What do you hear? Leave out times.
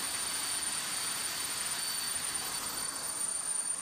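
Aerokontrol Engineering 400 N turbojet engine running: a loud high whine over a rushing hiss.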